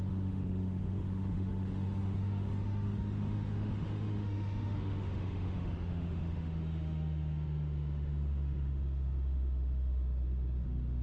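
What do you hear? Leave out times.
Classic Mini's A-series four-cylinder engine running as the car rolls slowly.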